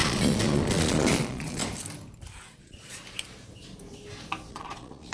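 A glass post-office entrance door being pushed open, with a brief rush of noise lasting about two seconds, followed by a few faint metallic clicks of keys near the PO-box locks.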